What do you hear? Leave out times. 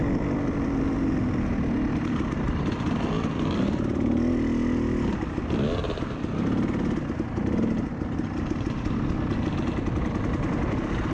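Dirt bike engine revving up and down again and again as it is ridden, the pitch rising and falling with the throttle.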